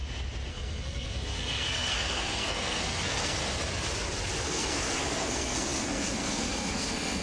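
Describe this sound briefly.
Boeing C-17 Globemaster III's four Pratt & Whitney F117 turbofans at high power as the transport lifts off and climbs past close by: a loud, steady jet roar with a thin high whine.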